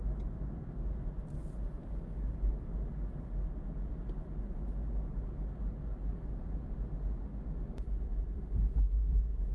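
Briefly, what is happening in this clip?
Inside the cabin of a BMW i3 electric car on the move: steady low tyre and road rumble.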